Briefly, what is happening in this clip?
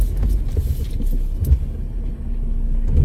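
Off-road vehicle crawling down a rough dirt trail: a steady low engine and drivetrain rumble, with frequent clatters and knocks as it jolts over ruts and rocks.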